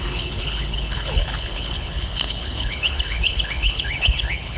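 Outdoor field ambience with a low rumble and a steady high-pitched hum; from about three seconds in, a small bird sings a quick run of short rising chirps.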